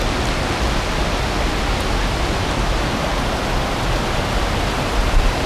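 Steady, even rushing noise of glacial meltwater running beneath the ice and rocks, with a brief low bump about five seconds in.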